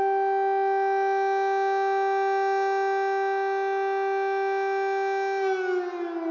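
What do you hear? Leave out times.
Air raid siren sounding an alert.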